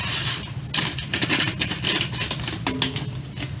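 Dry Lipton chicken noodle soup mix shaken from its paper envelope into a pot of broth: a faint rustle of the packet, then a run of light ticks and rustles as the mix falls in about a second in.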